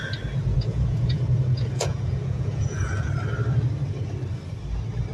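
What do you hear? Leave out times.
Semi truck's diesel engine running at low speed, a steady low rumble heard inside the cab, with a few faint clicks over it.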